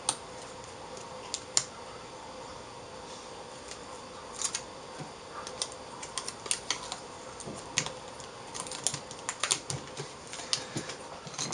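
Irregular small clicks and crinkles of aluminium foil tape being handled and pressed onto the sheet-metal back of an LCD panel, two isolated clicks at first, then a busy run of them from about halfway through.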